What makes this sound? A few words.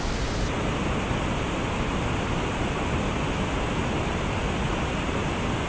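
pink noise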